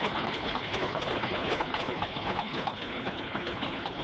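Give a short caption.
Vulcan Foundry-built J class 2-8-0 steam locomotive passing close.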